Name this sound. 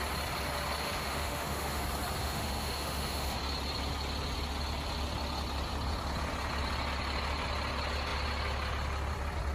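diesel engine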